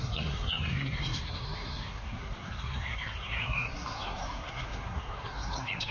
Piste cyclable, Seyssel, France - Premier rossignol
A la sortie de Seyssel sur la piste cyclable près du Rhône arrêt pour écouter mon premier rossignol de l'année.